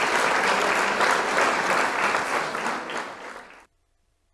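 Applause: a crowd clapping steadily, cutting off abruptly near the end.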